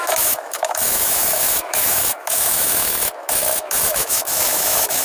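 Hand sanding a walnut and plywood tray with a sanding pad: a dry rubbing of back-and-forth strokes, broken by several short pauses.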